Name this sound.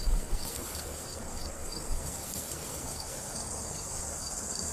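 cricket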